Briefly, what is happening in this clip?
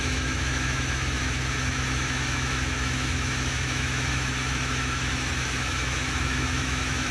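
Extra 300L's six-cylinder piston engine and propeller running steadily in flight, heard through an onboard camera with rushing wind.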